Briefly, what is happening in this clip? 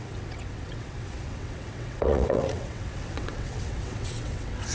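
Green-tinted water poured from a plastic pitcher into a small glass jar, a faint trickle.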